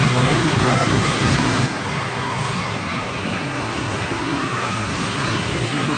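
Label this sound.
traffic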